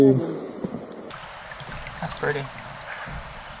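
A man speaking briefly, then quiet outdoor background: a faint steady high hiss with a few faint voice sounds.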